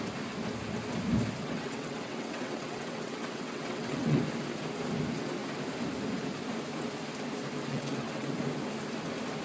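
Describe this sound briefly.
Steady rain pouring down and splashing on surfaces: a dense, even hiss of drops.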